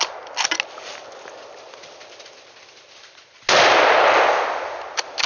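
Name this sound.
rifle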